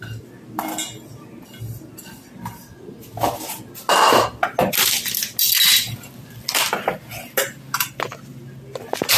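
Scattered clinks and knocks of kitchenware against a stainless steel cooking pot as chopped vegetables are tipped in and mixed, loudest about three and a half to five and a half seconds in.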